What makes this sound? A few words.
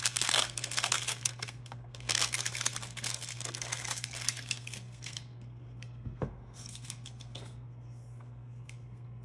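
plastic wrap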